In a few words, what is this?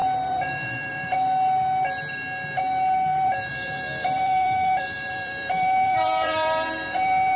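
level crossing alarm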